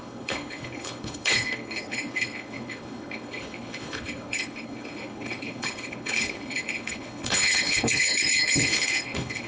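A Shetland sheepdog puppy playing on a wooden floor, knocking at a plastic laundry basket and the clip hanging from its rim, gives scattered clicks and knocks. About seven and a half seconds in, a louder stretch of rattling and clinking follows.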